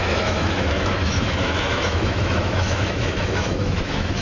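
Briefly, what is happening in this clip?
Loaded coal hopper cars of a freight train rolling past at low speed.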